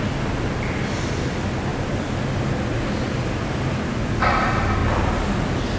São Sebastião, Portugal - Igreja Matriz
The preaching sound at Igreja Matriz, and the reverberation architecture.
Açores, Portugal, 12 August 2019